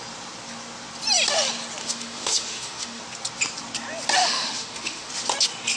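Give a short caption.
Tennis rallies.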